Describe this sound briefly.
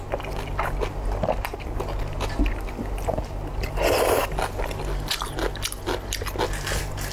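Close-up eating sounds: crunching and chewing of shredded cucumber and carrot with wide clear noodles in sauce, a rapid run of wet clicks and crunches, with several louder noisy slurps of noodles spread through. A steady low hum sits underneath.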